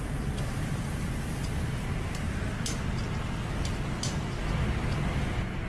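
Commercial steak grill running: a loud, steady rushing noise of the grill and kitchen with steaks cooking on the grate. A few sharp clicks stand out, the clearest about three and about four seconds in.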